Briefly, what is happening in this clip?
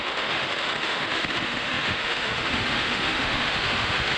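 Long string of firecrackers going off in a continuous dense crackle.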